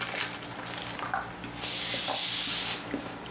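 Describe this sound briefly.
A few faint clicks of a plastic cup being handled.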